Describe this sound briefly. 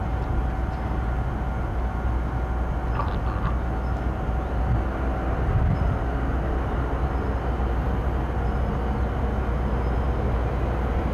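N700 series Shinkansen train arriving at a station.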